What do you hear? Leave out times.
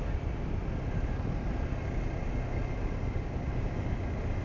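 Kawasaki Ninja 500's parallel-twin engine running at road speed under heavy wind and road rush on a helmet-mounted microphone.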